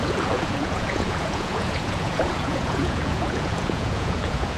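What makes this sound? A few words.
stream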